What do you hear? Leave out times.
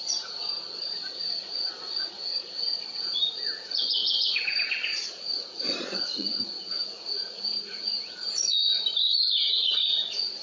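Nature ambience: a steady, high-pitched insect trill with birds chirping over it in short, rapid series of notes.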